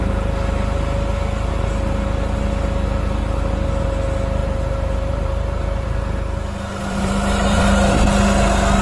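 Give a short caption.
Tractor engine running steadily.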